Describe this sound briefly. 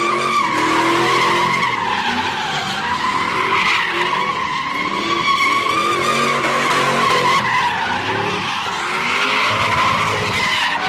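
Cars doing donuts: tyres squealing in a long, continuous wail that wavers up and down in pitch, over engines revving hard.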